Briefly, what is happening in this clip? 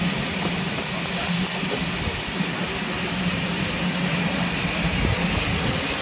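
Steam locomotive passing slowly at close range, with a steady hiss of escaping steam.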